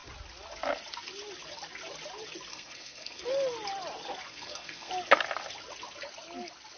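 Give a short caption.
Dry peanut plants rustling and pods crackling as they are plucked off the stems by hand.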